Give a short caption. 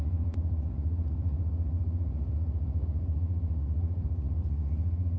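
Inside a moving passenger train carriage: a steady low running rumble from the wheels and underfloor.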